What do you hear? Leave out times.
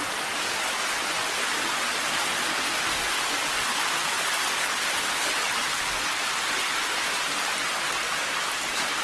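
Steady rush of water, growing gradually louder.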